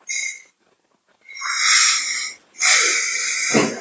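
Three short, breathy hisses with a thin whistle in them, picked up by a video-call microphone; the middle two are longer and louder.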